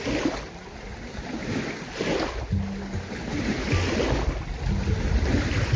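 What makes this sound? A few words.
wind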